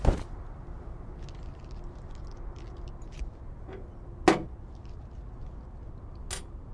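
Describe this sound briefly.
Knuckles being cracked.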